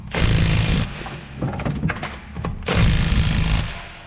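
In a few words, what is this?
impact wrench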